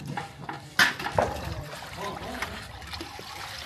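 Water trickling and sloshing, with a sharp knock about a second in.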